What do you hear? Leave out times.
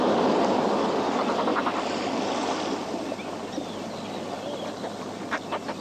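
Seabirds calling over surf on a rocky shore.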